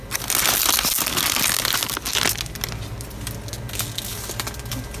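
A plastic bag of chips being handled and crinkling, dense for the first couple of seconds, then a few lighter crackles.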